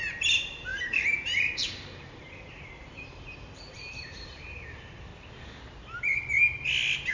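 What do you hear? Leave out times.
Male Eurasian blackbird singing.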